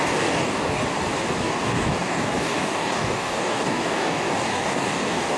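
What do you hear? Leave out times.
Steady rush of flowing river water, an even noise with no distinct events.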